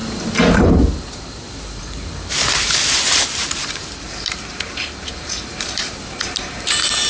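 A door shutting with a heavy thump about half a second in. Then a small handheld video camera is handled: a rustle, several sharp clicks of its controls, and a short whir near the end.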